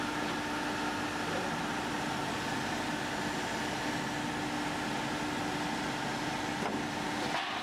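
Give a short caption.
CNC router's 9 kW spindle running as it mills grooves into a wooden board: a steady whine over the noise of the cutting.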